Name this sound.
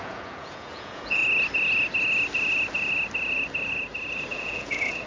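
cricket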